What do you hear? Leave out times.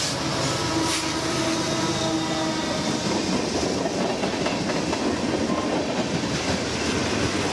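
BNSF freight train passing at speed.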